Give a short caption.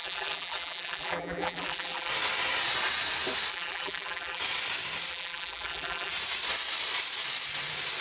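Oxy-fuel cutting torch hissing steadily as it cuts through sheet metal.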